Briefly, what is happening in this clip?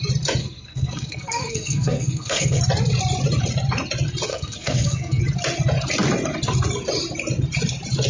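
Motorcycle riding over a rough gravel road: the engine's low steady running under frequent rattles and knocks from the bumps.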